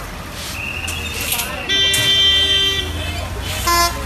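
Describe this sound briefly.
Vehicle horns honking in busy street traffic.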